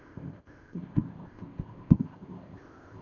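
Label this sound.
tapping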